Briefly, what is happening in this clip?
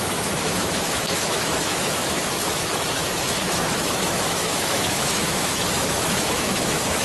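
Heavy rain falling steadily onto a surface: a dense, even hiss with scattered sharper drop ticks.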